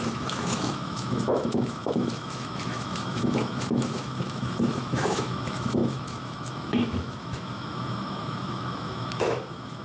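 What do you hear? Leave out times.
A metal knife stirring potato dough in a bowl, with irregular scrapes and sharp taps against the bowl as flour is worked into the mashed potato. A faint steady hum runs underneath.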